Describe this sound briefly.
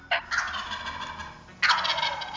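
Wild turkey gobblers gobbling.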